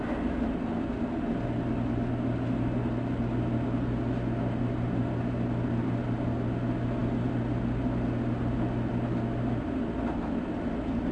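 Steady low mechanical background noise, with a low hum that comes in after about a second and a half and stops near the end.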